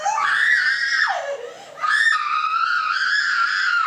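A woman screaming in two long, high-pitched cries. The first falls away after about a second and a half; the second starts about two seconds in and is held fairly level for about two seconds.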